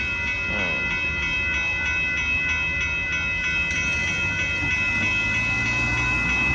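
Railroad grade-crossing warning bell ringing steadily as the crossing gates rise after a freight train has cleared, over the low rumble of the departing rock train; the bell stops just at the end.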